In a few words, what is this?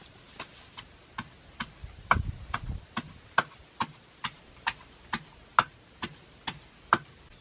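mortar and pestle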